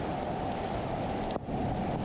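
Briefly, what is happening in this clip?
Steady rush of whitewater in a steep class IV boulder-garden creek running at about 1280 cfs, heard from a kayak in the rapids.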